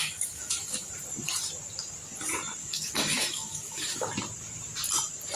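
Close eating sounds: wet chewing and smacking, with scattered light clicks of metal forks against a plastic sauce container. One louder wet sound about three seconds in.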